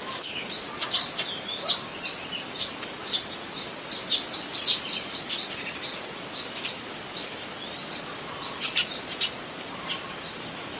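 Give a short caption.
A bird chirping.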